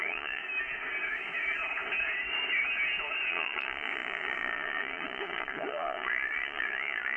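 Icom IC-7300 transceiver's speaker playing the 11-metre band in sideband mode: steady band-noise hiss with faint SSB voices sliding in pitch as the receiver is tuned and switched from lower to upper sideband.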